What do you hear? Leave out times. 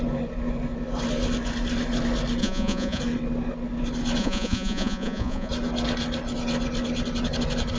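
A brush scrubbing a laptop motherboard wet with cleaning liquid.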